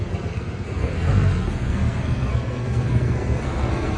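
Street traffic noise: vehicle engines running with a steady low rumble.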